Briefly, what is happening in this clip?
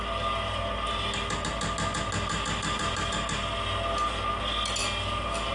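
Electric stand mixer running steadily, its whisk beating cake batter in a steel bowl.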